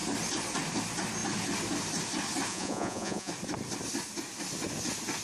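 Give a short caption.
Steam locomotive passing close by, chuffing in a quick rhythm over hissing steam.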